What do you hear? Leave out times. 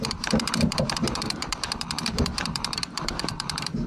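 Conventional saltwater trolling reel ratcheting in fast, even clicks as its handle is cranked to reel in a heavy halibut.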